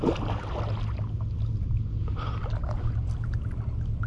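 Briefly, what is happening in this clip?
Steady wind rumble on the microphone, with a few faint splashes and sloshes of water.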